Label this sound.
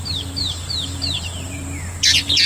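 birds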